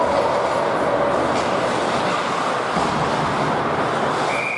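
Steady din of an ice hockey arena: crowd chatter and game noise mixed together, with a steady high tone coming in near the end.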